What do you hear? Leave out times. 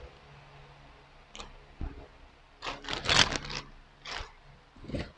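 Plastic packaging crinkling and rustling as it is handled. The sound comes in a few short bursts.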